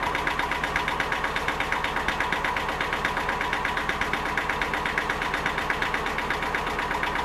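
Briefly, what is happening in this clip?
Three-cylinder Yanmar marine diesel running steadily with an even, rapid beat.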